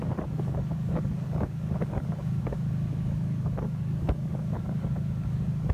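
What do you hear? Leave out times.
A tow boat's engine running steadily under way, with wind buffeting the microphone and irregular short knocks and slaps scattered throughout.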